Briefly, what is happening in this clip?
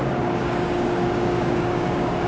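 Steady air-conditioning and ventilation noise on an MTR underground platform.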